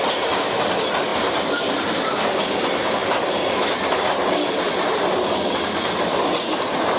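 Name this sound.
train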